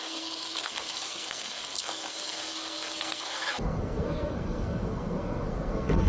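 Steady airy hiss with a few light clicks, which changes abruptly about three and a half seconds in to a low rumble with wind buffeting the microphone.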